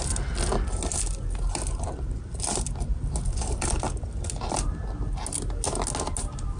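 Costume jewellery being untangled by hand: quiet, irregular small clicks and light rattles of metal chain and beads knocking together, with a few sharper clicks.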